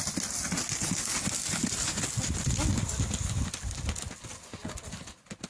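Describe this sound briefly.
Tennessee Walking Horse's hooves beating on soft dirt footing under a rider, a quick run of hoofbeats.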